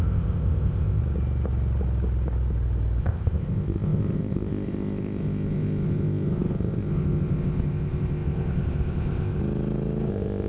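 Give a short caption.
Triumph Speed Twin 1200's parallel-twin engine running under way.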